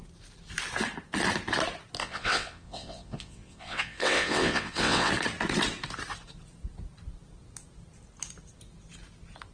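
Small hard plastic pieces and caps being handled and pulled apart, giving crackling, scraping rustles in two bursts of a second or two each, the second louder.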